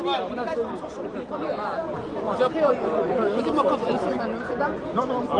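Speech only: several men talking at once in low, overlapping chatter, with one voice saying "okay" about halfway through.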